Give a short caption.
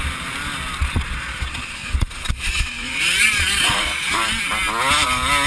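Two-stroke 85cc motocross bike engine revving up and down over and over as the rider accelerates, shifts and backs off along the track.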